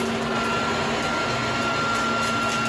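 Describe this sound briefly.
Vacuum cleaner running steadily, with a low hum and a high whine that drops out now and then, as it sucks up paper confetti and small beads, which crackle as they are drawn into the nozzle.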